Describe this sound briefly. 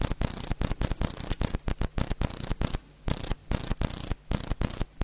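Crackling static from the microphone and sound system.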